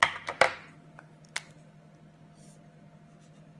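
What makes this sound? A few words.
marker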